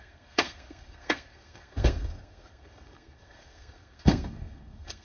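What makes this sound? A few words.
impacts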